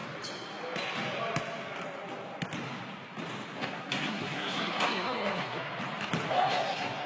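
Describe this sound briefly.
A basketball bouncing on a hardwood gym floor during a pickup game, with repeated sharp knocks from dribbling and play, while players call and shout to each other in the echoing gym.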